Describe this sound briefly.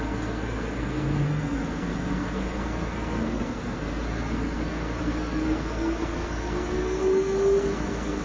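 The 2.2 kW spindle of a TIR4040 mini CNC router spins up.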